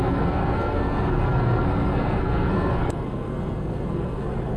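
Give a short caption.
Steady engine and tyre drone inside a car cabin at motorway speed, broken by two abrupt cuts.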